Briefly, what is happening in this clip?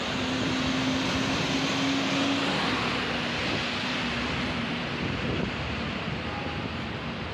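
Busy city street traffic: cars, taxis, vans and a bus running in slow traffic.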